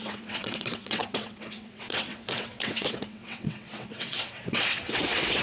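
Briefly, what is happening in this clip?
Shiny plastic blind-bag packets being handled, rustling and crinkling in irregular bursts with sharp crackles.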